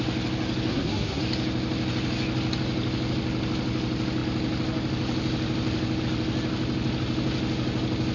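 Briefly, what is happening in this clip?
A motorboat's engine running steadily at a constant speed, with a fast, even low throb and an unchanging pitch.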